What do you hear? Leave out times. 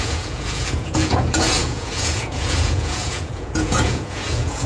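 Metal spatula stirring and scraping dry puffed rice around a metal kadhai, with irregular scrapes against the pan and the rustle of the grains, as the murmura is roasted on low-to-medium flame until crisp.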